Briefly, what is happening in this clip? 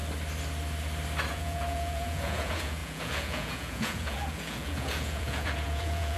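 Diesel engines of a Komatsu PC130 and a Hitachi excavator running under load with a steady low rumble.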